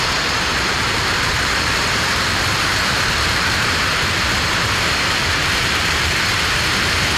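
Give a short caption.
Aerojet Rocketdyne RS-25 liquid-hydrogen/liquid-oxygen rocket engine firing at steady state during a static hot-fire test. It makes a loud, unbroken rush of noise that holds one level throughout, with deep rumble underneath.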